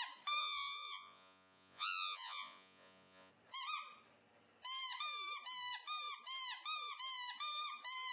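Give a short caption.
Rubber squeaky toy ball squeezed over and over, giving runs of quick high-pitched squeaks broken by short pauses.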